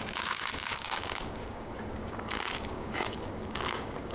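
A bite into a vampiro taco's crisp, fire-grilled tortilla: a dense crackling crunch for the first second or so, then four single crunches of chewing.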